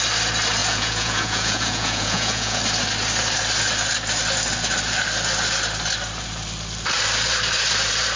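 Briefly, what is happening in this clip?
Avant 635 articulated mini loader's engine running steadily under work.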